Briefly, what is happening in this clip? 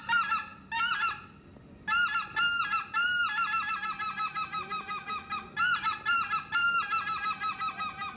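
Hand-blown goose call imitating wild geese: runs of short, loud, high-pitched honks in quick strings.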